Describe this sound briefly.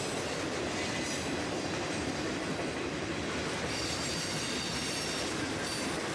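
Freight train cars rolling steadily past with a continuous rumble of steel wheels on rail.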